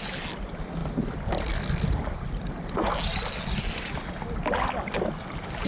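Fishing reel drag buzzing in about four short bursts as a big fish pulls line off and tows the kayak, with a sharp knock about two and a half seconds in. Wind rumbles on the microphone underneath.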